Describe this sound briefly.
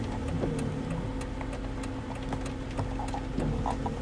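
Car engine idling with a steady hum, heard from inside the vehicle.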